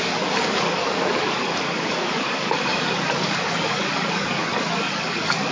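Steady outdoor background hiss with faint high steady tones, broken by one sharp click a little before the middle and a few fainter ticks.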